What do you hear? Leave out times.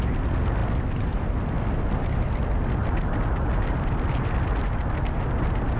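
Wind buffeting the microphone in flight: a loud, steady rush and rumble with no engine note.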